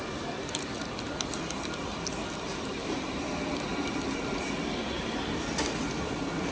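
Steady rumbling noise, like a moving vehicle, with a few sharp clicks about half a second in and again near the end; it cuts off abruptly just before the end.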